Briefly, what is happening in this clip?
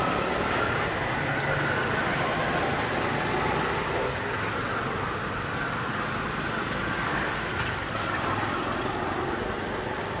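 Steady outdoor background noise with no distinct event, a continuous even hum like distant traffic.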